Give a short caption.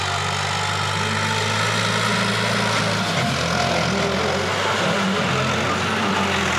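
Massey Ferguson 260 tractor's diesel engine running steadily under heavy load while pulling a disc harrow, hard enough to lift the front wheels.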